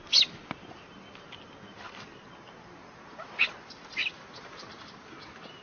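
Short, sharp, high-pitched animal chirps: one about half a second in, then two close together around three and a half seconds in, over a faint steady background.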